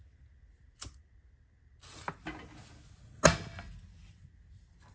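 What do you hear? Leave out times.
Sped-up handling sounds: a rapid run of small clicks and clatter from hands working a lighter and firecrackers on a cardboard board.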